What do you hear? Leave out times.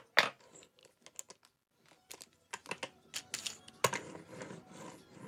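Quick runs of sharp wooden clicks and clacks as the hardwood leg pieces and pins of a wooden automata toy dog are handled and fitted.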